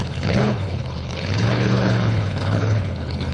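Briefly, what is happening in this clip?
Formula Offroad hillclimb buggy engines revving hard in quick surges, the pitch rising and falling again and again as the cars climb a steep slope.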